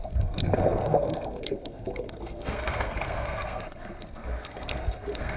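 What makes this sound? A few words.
scuba bubbles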